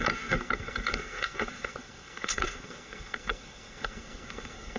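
Irregular sharp cracks and clicks, several in close pairs, of footsteps and handling as a person pushes through brush and rubble, snapping twigs and debris.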